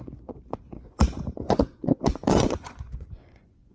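Handling noise on the recording phone as it is picked up and moved: a run of irregular sharp knocks and rubs on the microphone, thickest around two and a half seconds in, then dying away near the end.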